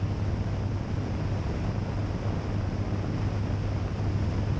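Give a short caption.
Jabiru J160 light aircraft in flight: its four-cylinder air-cooled engine and propeller run with a steady low drone, under a heavy rush of wind on the microphone.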